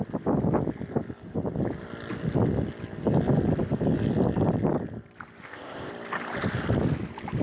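Gusty wind buffeting the microphone over water splashing as a hooked boga thrashes at the surface beside the boat and is brought to the landing net. The noise comes in irregular surges, easing briefly about five and a half seconds in.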